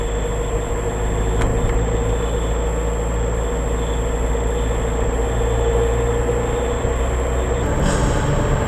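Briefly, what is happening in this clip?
Car engine and tyre noise heard from inside the cabin while driving at a steady pace, with a steady low hum and a faint, thin high-pitched tone.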